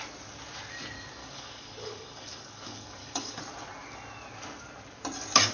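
Steel slotted spoon stirring vegetables in a stainless steel pan: soft scraping with a few light clinks, and a louder clatter of metal on metal about five and a half seconds in.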